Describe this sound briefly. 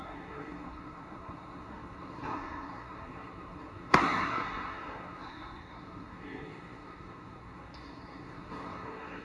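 Badminton rackets striking a shuttlecock during a doubles rally: sharp hits that echo in a large indoor hall.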